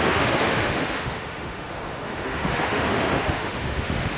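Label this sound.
ocean waves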